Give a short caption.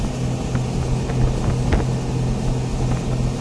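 Passenger motorboat's engine running steadily under way, heard on board as a low hum with the rush of water and wind.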